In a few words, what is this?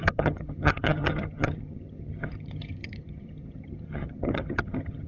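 river water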